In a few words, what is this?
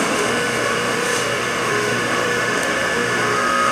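milling machine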